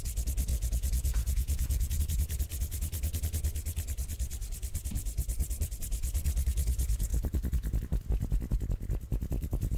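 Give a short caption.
Bare hands rubbing and pressing together close against a Blue Yeti microphone: a continuous dry rub with a heavy low rumble from the closeness to the mic.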